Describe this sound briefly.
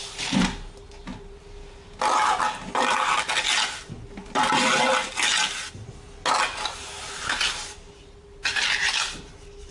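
Metal trowel scraping and clinking against render in irregular short strokes, over a dozen of them, while a wall is being rendered. A faint steady hum runs underneath.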